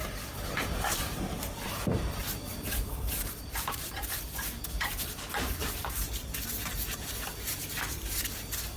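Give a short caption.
Soft, scattered taps and brushing as a bristle paintbrush dabs polish into the carved detail of a wooden statue, with a few sharper clicks of the brush and hands against the wood.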